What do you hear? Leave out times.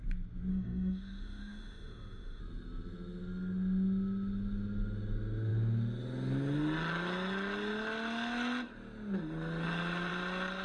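Tuned Audi A5 3.0 TDI V6 diesel heard at its tailpipes under hard acceleration.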